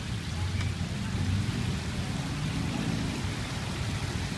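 Chicken pieces sizzling in the hot oil of a stainless-steel electric deep fryer, a steady hiss, with a low rumble underneath.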